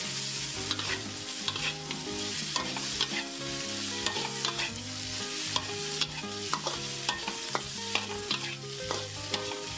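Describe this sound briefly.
Tofu cubes and sliced shiitake mushrooms sizzling in oil in a wok, with a metal spatula scraping and clicking against the pan as they are stir-fried.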